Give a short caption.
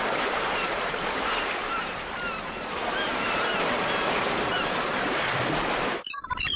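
Steady wash of ocean surf.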